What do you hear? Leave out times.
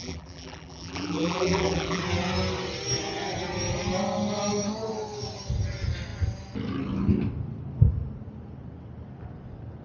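DJI Phantom 4 quadcopter's four motors spinning up and the drone lifting off.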